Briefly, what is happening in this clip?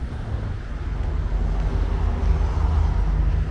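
Street traffic.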